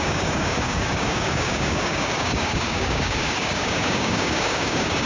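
Waterfall and whitewater mountain river rushing over granite boulders, a loud steady noise.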